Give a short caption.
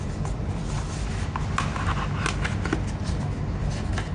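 Cardboard smartphone box being handled and opened: a cutter slitting the seal, with scattered short clicks, scrapes and rustles of the cardboard and lid. A steady low hum runs underneath.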